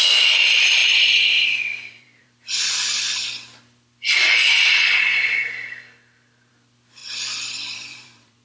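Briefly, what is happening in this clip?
A woman's heavy, audible breathing in a steady rhythm, about nine breaths, longer louder ones alternating with shorter quieter ones, paced to lowering and lifting the legs in a core exercise.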